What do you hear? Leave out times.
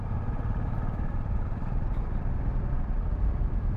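Royal Enfield Classic 350's single-cylinder engine running steadily as the motorcycle is ridden along.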